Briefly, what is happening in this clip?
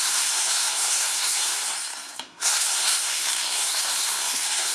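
Cordless electric ratchet running steadily as it spins out a long alternator mounting bolt on a GM 3800 V6.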